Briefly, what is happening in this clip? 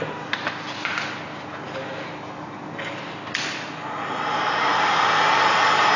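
Heat gun blowing air to soften vinyl wrap film, in two stretches.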